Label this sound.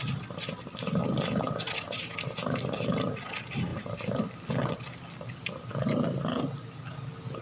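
cat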